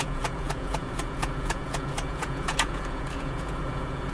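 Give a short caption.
A deck of tarot cards being shuffled by hand.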